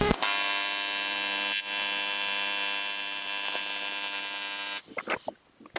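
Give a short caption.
AC TIG welding arc on aluminum from an Arccaptain TIG200P set to 100 Hz AC, a steady electric buzz. The arc is struck and broken several times.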